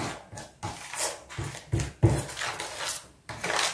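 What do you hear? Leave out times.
Spoon beating thick flour batter by hand in a mixing bowl.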